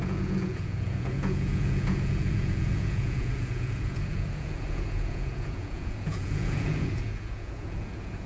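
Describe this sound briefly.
Pickup truck engine running steadily during a recovery-strap pull in soft sand.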